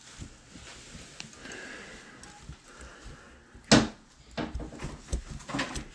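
Hands fitting a rectifier assembly onto the aluminium rear housing of a small alternator, working its four leads through the holes: low handling rustle, then a sharp knock about four seconds in and a few lighter knocks and clicks as the parts are pushed into place.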